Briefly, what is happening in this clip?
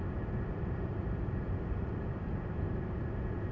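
Steady engine and road noise inside a truck's cab, heard through a dashboard camera's microphone while cruising at highway speed.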